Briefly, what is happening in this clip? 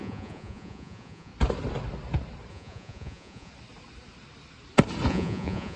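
Aerial firework shells bursting.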